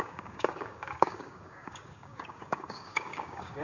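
Tennis ball struck by rackets in a short rally: a serve, then several sharp hits and bounces a half-second to a second and a half apart, the loudest in the first second and a half.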